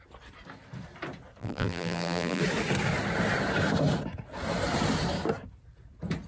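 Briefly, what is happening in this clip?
Handling noise from unloading and carrying packages of deer meat: scattered knocks and thumps.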